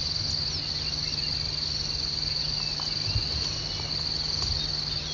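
Insects trilling steadily at a high pitch over a low, steady rumble.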